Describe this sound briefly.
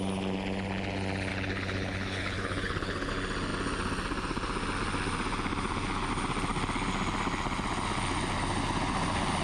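Sikorsky S-58T turbine helicopter running as it approaches and comes overhead, its rotor and engine sound growing steadily louder.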